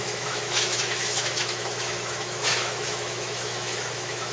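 Reef aquarium's water pumps and circulation running: a steady water hiss over a constant low motor hum, the water noise swelling briefly a few times.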